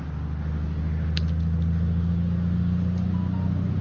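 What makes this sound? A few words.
engine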